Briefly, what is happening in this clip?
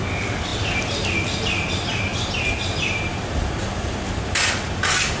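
Steel plastering trowel scraping wet mortar.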